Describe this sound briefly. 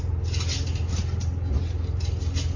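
Bundles of loose plastic fiber-optic buffer tubes rustling and brushing against each other as they are lifted and sorted by hand, over a steady low hum.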